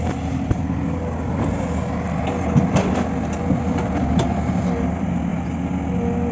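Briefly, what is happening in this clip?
JCB crawler excavator's diesel engine running steadily as it digs and dumps earth, with a few sharp knocks scattered through.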